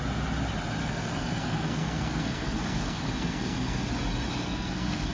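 Isuzu street sweeper truck working with its side brushes down on the road: a steady, heavy engine and machinery noise as it moves slowly along.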